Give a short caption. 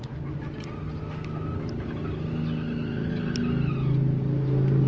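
Gamecock roosters crowing.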